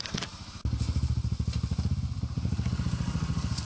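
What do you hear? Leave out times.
Off-road motorcycle engine running.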